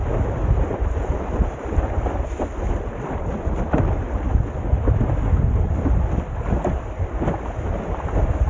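Wind buffeting the microphone over water rushing past a windsurf board sailing fast through chop. There are occasional sharp slaps of water against the board.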